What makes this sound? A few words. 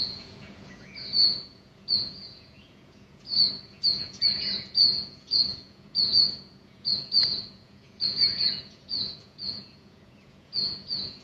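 bird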